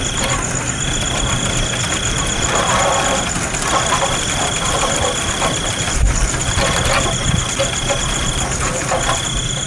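Dusk chorus of insects and frogs: a steady high trill repeating in calls about two seconds long with short breaks, over a fast pulsing higher buzz. A few faint knocks and a low thump come about six seconds in.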